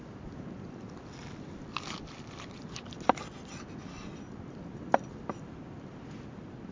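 Large cleaver cutting through a raw ostrich heart on a wooden board: short wet slicing and scraping, with sharp knocks as the blade strikes the board, the loudest two about three and four and a half seconds in.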